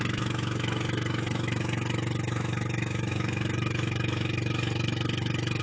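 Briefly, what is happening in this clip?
Engine of a motorized outrigger boat (bangka) running steadily at cruising speed, heard loud from on board.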